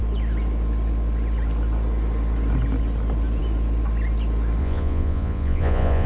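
Elephant bathing in a muddy waterhole, sinking down into the water with a brief burst of splashing about five and a half seconds in. Under it runs a steady low hum, with scattered short bird chirps.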